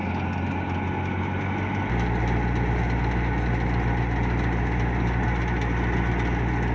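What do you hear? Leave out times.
Wheat thresher driven by a Ghazi 65 hp tractor running steadily while wheat sheaves are fed into it: the tractor's diesel engine drone mixed with the thresher's spinning drum, belts and fan.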